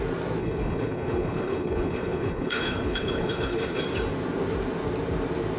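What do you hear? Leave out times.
Knife and fork clinking against a plate as an egg roll is cut in half.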